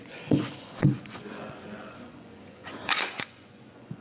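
Glock 17 pistol slide being racked by hand: a metallic click as the slide is drawn back, then a sharp, louder snap as it slams forward about a second in. A second quick cluster of metal clicks follows about three seconds in.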